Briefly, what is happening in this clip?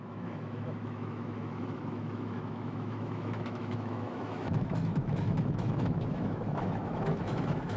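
Convertible sports car engine running and revving as the car drives.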